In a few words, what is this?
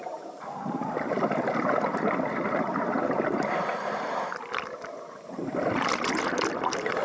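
scuba bubbles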